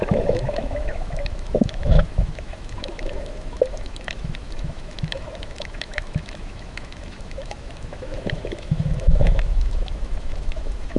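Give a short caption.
Muffled underwater sound picked up by a GoPro in its housing: water sloshing and gurgling against the case, swelling and fading, with a few sharp knocks.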